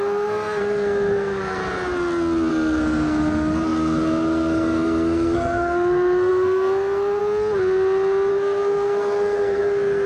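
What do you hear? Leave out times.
Yamaha YZF-R6's 600 cc inline-four engine at high revs, heard from on board the bike, its pitch rising and falling as the throttle is worked through the corners. Its pitch jumps abruptly a few times at gear changes between third and fourth.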